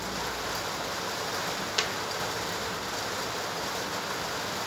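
Steady hiss of background noise with one light click about two seconds in, from small hand-tool work on the metal pinion gear of a CNC machine's rack drive.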